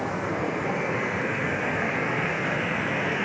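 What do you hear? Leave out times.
Ocean surf washing up a sandy beach.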